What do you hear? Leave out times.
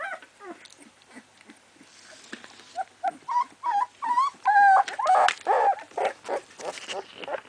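Three-week-old American Staffordshire Terrier puppies whimpering and squealing.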